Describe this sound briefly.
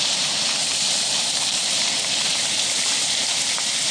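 Chicken thigh frying on a hot iron griddle plate: a steady, high sizzle of fat and juices, with the gas single burner running beneath.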